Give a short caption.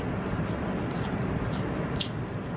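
Close-up eating sounds.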